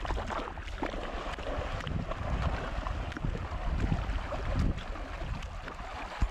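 Muddy water splashing and sloshing as a person wades through a shallow pool and gropes in it with his hands, in irregular bursts, over a steady low rumble of wind on the microphone.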